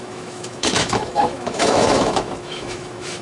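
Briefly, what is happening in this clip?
Cookware clattering on a stovetop: scattered knocks, scrapes and clinks of pots, pans, lids and a wooden spoon stirring in a frying pan.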